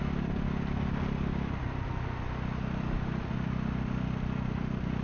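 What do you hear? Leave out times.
Motorbike engine running steadily while riding along a road, with tyre and road noise.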